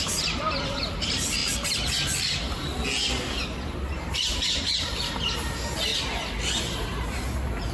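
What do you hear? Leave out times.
Small birds chirping in short, scattered calls throughout, over a low steady background rumble.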